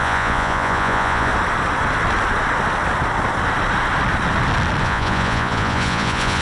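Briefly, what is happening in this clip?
Harley-Davidson Super Glide V-twin motorcycle engine running at low speed.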